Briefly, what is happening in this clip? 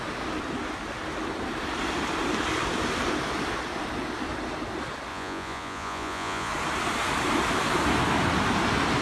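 Small waves breaking and washing up a sandy beach.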